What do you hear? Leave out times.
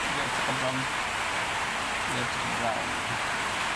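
Heavy rain falling steadily, a loud, unbroken hiss with no let-up.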